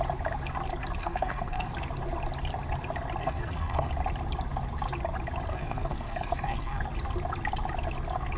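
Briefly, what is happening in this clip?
Water pouring steadily from a bamboo spout and splashing into a shallow, stony pool.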